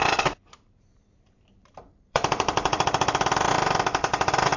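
Bostitch PN50-E pneumatic palm nailer hammering a nail into a timber board with a rapid rattle of blows, stopping about half a second in, then starting again a couple of seconds later and running on.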